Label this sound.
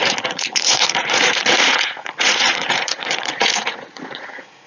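plastic bag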